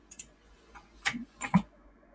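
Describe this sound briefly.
Computer mouse clicks and keyboard keystrokes.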